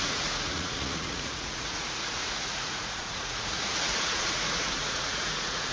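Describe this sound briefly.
Heavy rain in a nor'wester storm.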